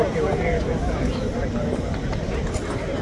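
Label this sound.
crowd chatter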